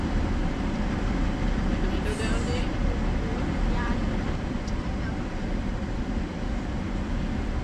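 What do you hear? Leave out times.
Steady rumble of a Chevrolet Silverado pickup driving slowly on an unpaved road, heard from inside the cab: engine and tyre noise on the dirt and gravel surface.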